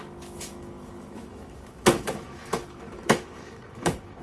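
Thermal tattoo stencil machine humming steadily as it finishes a copy, falling quiet about a second in. Then about five sharp plastic knocks and clicks as the machine's housing and the stencil sheet are handled, the loudest about two and three seconds in.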